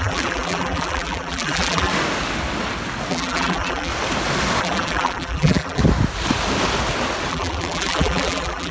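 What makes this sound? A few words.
waves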